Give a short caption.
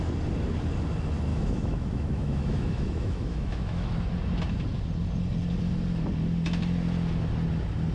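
Honda CB750 K0's inline-four engine running at speed through a Delkevic stainless 4-into-1 megaphone exhaust, over a rush of wind and road noise.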